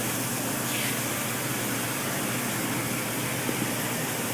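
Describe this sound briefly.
Steady rushing hiss of air from a running tower fan, even and unbroken throughout.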